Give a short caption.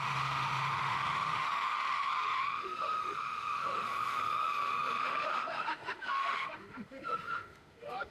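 An SUV's tyres squealing as they spin under power, with the engine running under load beneath them.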